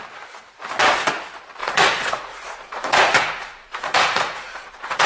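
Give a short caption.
Soft medicine ball thrown against a wall and caught on the rebound, over and over.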